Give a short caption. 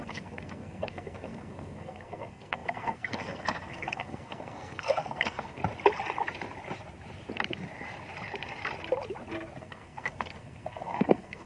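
Small waves lapping and slapping against the hull of a drifting wooden outrigger boat, over a steady rush of water and wind, with scattered short knocks from the boat and gear.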